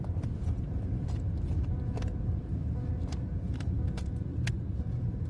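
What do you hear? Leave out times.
Steady low road and engine rumble inside a moving car's cabin, with scattered light clicks and rattles of things being handled in a handbag.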